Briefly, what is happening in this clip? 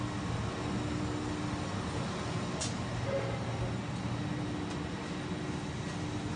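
ABS/HIPS plastic sheet extrusion line running, a steady machine hum with a constant tone.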